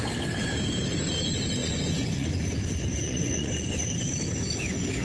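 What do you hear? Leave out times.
SKPL SN84 diesel railcar passing close by: a heavy rumble of engine and wheels on the rails.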